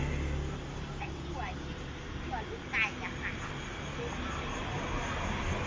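Street ambience: a motor vehicle's engine running close by for the first second, then a steady traffic background with distant voices and a few short high chirps.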